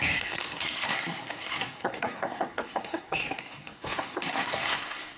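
A plastic snack bag crinkling and rustling right at the microphone as it is handled, in irregular sharp crackles. About one and a half seconds in comes a quick run of about eight short pitched pulses.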